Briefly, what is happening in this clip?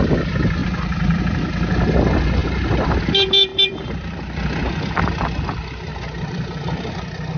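Mercedes W123 300D diesel engine running as the car drives slowly around and pulls away, the engine note rising and falling.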